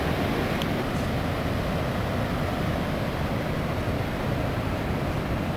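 Steady rushing noise of Niagara Falls' water crashing into the gorge.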